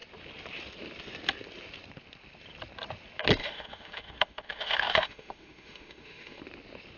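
Someone pushing through forest undergrowth: twigs and dry brush rustling and crackling, with one sharp crack a little past the middle and a short scrape soon after.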